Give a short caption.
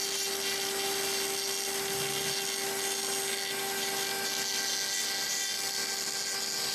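Flexible-shaft rotary carving tool cutting into olive wood: the motor holds one steady hum while the bit's grinding hiss swells and fades as it bites into the carving.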